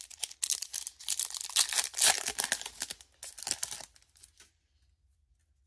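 Foil wrapper of a trading-card pack being torn open and crinkled for about four seconds, then a few faint ticks as the cards come out.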